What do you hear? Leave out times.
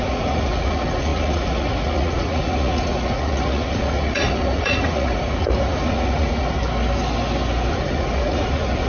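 Kitchen tap running steadily into the sink while dishes are washed.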